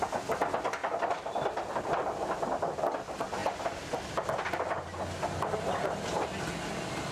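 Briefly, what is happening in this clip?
Safari truck crossing a wooden plank bridge.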